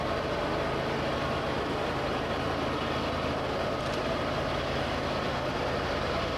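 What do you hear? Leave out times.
Two distant GE diesel-electric locomotives working under load as they climb a grade, a steady low drone that grows slightly as the train approaches.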